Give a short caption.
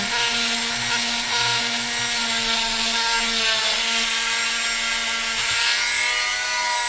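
Rotary tool with a felt polishing wheel running steadily, buffing a small brass lamp part with polishing paste.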